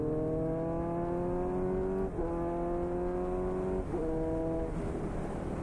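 Kawasaki Z900's inline-four engine pulling hard under acceleration, its note rising in pitch. There are two short breaks where the pitch steps down slightly as it upshifts. Near the end the engine note fades under steady wind rush on the microphone.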